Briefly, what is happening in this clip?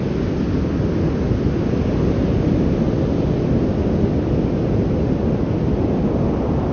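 Ocean surf: a continuous rush of breaking waves that swells and eases slowly several times.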